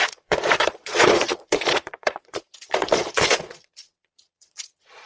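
A dog tearing and crinkling at a delivery package with its teeth: a rapid run of loud rips for about four seconds, then a few scattered fainter tugs.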